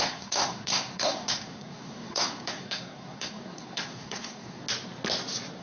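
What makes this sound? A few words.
tap shoes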